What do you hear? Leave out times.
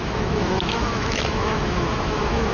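Buckfast honeybees buzzing at the hive entrance: a steady, slightly wavering hum of many wings. A few short sharp clicks come through it.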